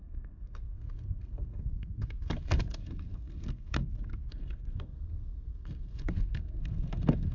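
Irregular clicks and knocks of gear being handled on a kayak, over a steady low rumble of wind on the microphone.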